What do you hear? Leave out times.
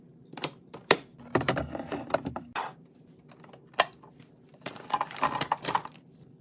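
Restocking sounds.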